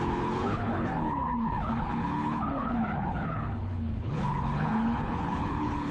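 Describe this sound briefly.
V8-swapped BMW E30 drifting on track, heard from inside the cabin.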